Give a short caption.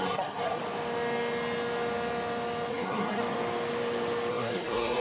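Loud, steady factory machinery noise with a hum of several steady tones, from lumber-processing machines and conveyors.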